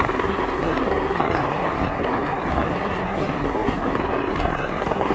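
Large military transport helicopter running, its main rotor and turbine engines making steady, even noise with a thin high whine held above it.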